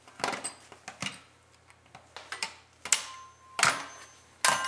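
A baby banging and handling a toy xylophone by hand: irregular clattering knocks, several leaving a short ringing note.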